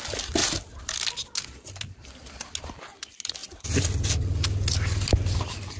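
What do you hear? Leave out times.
Paddy grains pouring, rattling and scattering into a toy dump truck's oil-can bed and being handled, with irregular light crunching and clicking.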